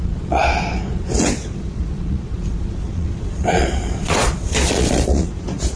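A man's short, sharp exhales of effort during squat reps, one about half a second in and another about three and a half seconds in, each followed by a few quick taps or knocks.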